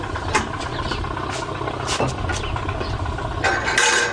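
Engine running with a steady low rumble, with a few sharp knocks and a short noisy burst about three and a half seconds in.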